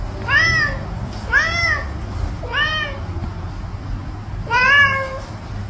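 A cat meowing over and over, short rising-and-falling meows about a second apart, with two coming close together near the end.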